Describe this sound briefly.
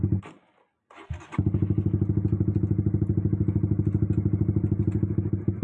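Honda Supra GTR 150's single-cylinder engine running as the motorcycle rides along the road, heard close up from the handlebars.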